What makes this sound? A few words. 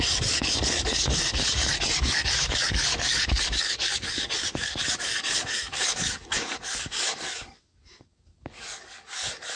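wax scraper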